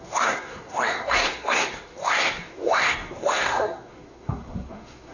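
A person making a quick run of about seven short, breathy, hissing vocal bursts with the mouth, about half a second apart, that stop about three and a half seconds in.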